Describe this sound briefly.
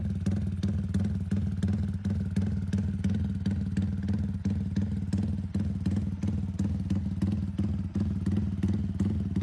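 An engine running steadily at a constant speed, with a fast even pulsing.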